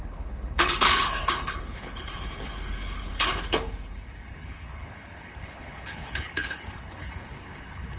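Metal clattering and scraping as a foil-covered metal baking tray is set down onto a charcoal grill, in two bursts about a second in and about three and a half seconds in, with a few lighter metal knocks later. Faint bird chirps sound throughout.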